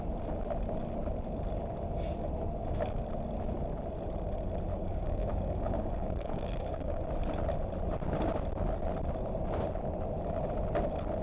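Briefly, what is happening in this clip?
Volvo 8900LE city bus on the move: steady engine and road noise with a constant drone, broken by scattered short rattles and knocks.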